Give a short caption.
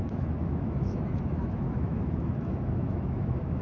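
Steady low rumble of an airliner cabin in flight: jet engine and airflow noise heard from inside the cabin.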